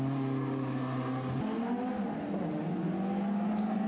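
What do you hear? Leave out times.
Two drift cars running in tandem, their engines revving up and down as they slide, with tyre squeal.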